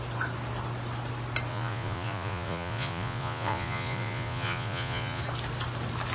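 Scattered light clicks and taps of forks and spoons against small plates as people eat, the sharpest a little past two and a half seconds in and more frequent near the end, over a steady low hum.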